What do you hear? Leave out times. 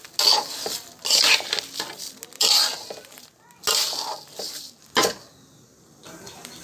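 Metal spatula stirring and tossing raw rice in a large pot.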